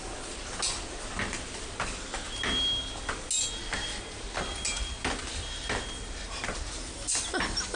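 Footsteps climbing a stairwell, a steady tread of a little under two steps a second, with a few short high squeaks in the middle.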